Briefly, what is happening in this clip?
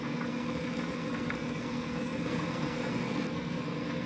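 Metal lathe running steadily with a twist drill in the tailstock chuck boring into the spinning metal rod. The motor and gearing give a constant hum under the scraping of the cut.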